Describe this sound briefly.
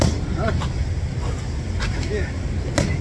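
Boxing gloves smacking focus mitts during pad work.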